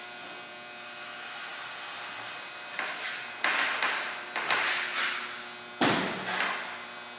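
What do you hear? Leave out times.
A steady electrical hum runs under a few sharp knocks and thumps from a large wooden table being set down and handled.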